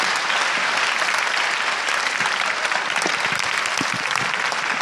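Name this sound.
audience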